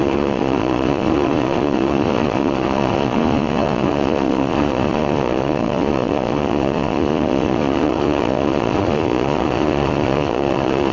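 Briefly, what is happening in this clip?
Ilyushin Il-14's left engine, a Shvetsov ASh-82T fourteen-cylinder radial, running steadily during a ground run-up, heard from inside the cockpit. Its pitch and loudness stay even throughout.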